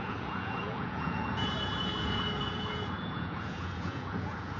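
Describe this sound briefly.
Dense road traffic at a congested city junction: engines running under a constant din, with vehicle horns sounding again and again over it.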